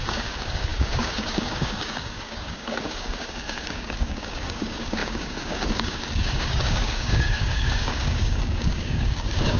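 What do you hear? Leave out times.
Wind buffeting the camera microphone on a moving bicycle, with rattles and clicks from the bike and road surface.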